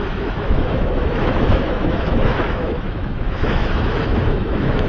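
Wind buffeting the microphone over the rush of sea water along a sailing yacht's hull under way, rising and falling with the waves.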